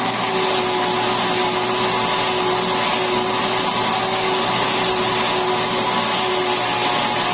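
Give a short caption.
Canister vacuum cleaner running steadily, a constant motor whine over a rush of suction as its hose nozzle is worked over fabric sofa upholstery.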